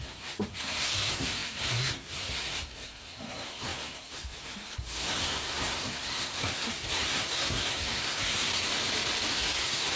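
Clear plastic bag crinkling and rustling as a padded back-massager cushion is handled and slid out of it, with a few soft bumps.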